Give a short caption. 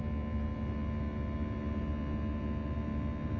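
Airbus A320 jet engines heard from inside the cabin during the climb after takeoff: a steady low rumble with several steady whining tones laid over it.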